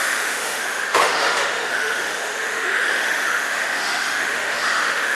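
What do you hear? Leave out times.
Electric RC race cars running flat out: a steady whine of motors and gears with tyre noise, rising and falling in pitch as cars pass.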